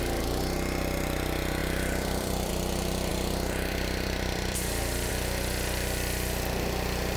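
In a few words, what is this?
pressure washer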